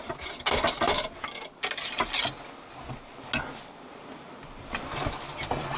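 Sharp clicks, knocks and scraping in bursts, loudest about half a second in, then a single knock about three seconds in and softer rustling near the end. These fit the handling of a camera being moved about inside a hunting blind.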